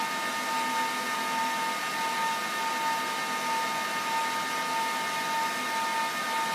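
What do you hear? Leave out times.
HP ProLiant DL rack server's cooling fans spinning up during power-on self-test.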